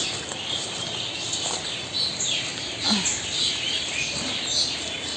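Outdoor background noise with scattered short bird chirps.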